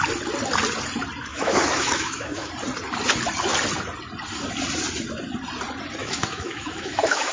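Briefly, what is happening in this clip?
Shallow creek water flowing and trickling over rocks in a steady, fluttering wash, the creek running a little higher than usual.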